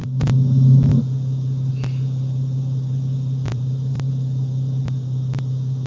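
A steady low hum, with sharp clicks scattered through it.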